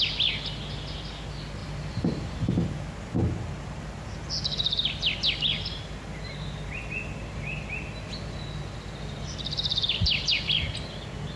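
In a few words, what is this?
bird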